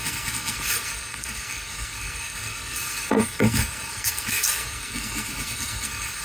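Two sharp knocks a split second apart as a wax watercolour crayon is set down on the desk, then a few lighter clicks as another crayon is picked up.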